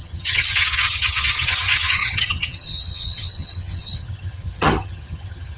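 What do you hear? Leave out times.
Metal tools and brake parts clinking and knocking around a vehicle's front brake hub and rotor.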